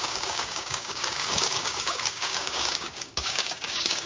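Diamond Dotz diamond-painting canvas with its thick plastic cover sheet crinkling as it is rolled backwards by hand, a run of soft, irregular crackles.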